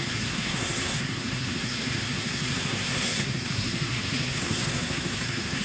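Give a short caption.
Electric angle grinder running steadily while it grinds the edge of a steel knife blade, a constant motor hum under a high grinding hiss.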